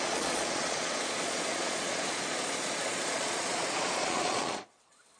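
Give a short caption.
Hot-air balloon's propane burner firing in one long blast.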